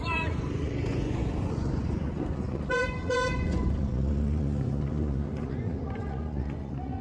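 A lifted square-body Chevy K5 Blazer's engine rumbling as it pulls through an intersection, building as it accelerates about halfway through. Its horn gives two short honks about three seconds in, the loudest sounds here. Voices come at the start.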